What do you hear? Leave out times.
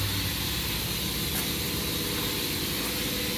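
A steady low mechanical drone of running machinery.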